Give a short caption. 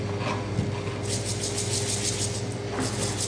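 Spice shaker bottle rattling as a coarse, chunky rub is shaken out over raw beef short ribs, in runs of quick shakes with short pauses. A steady low hum runs underneath.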